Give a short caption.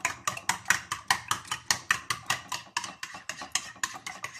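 Eggs being beaten with a long ice-cream spoon in a white ceramic bowl: the spoon clinks against the bowl over and over in a quick, regular rhythm, through the slosh of the eggs, with a few brief pauses.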